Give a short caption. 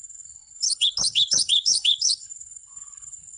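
Cinereous tit (gelatik batu) singing.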